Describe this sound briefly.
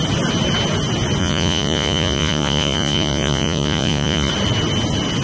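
Steady running noise of an NBR/PVC foam insulation sheet production line's machinery.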